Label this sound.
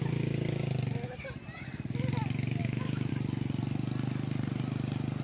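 engine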